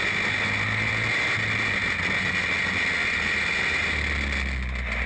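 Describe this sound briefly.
Champ kart's small engine running hard at racing speed, heard from on board the kart.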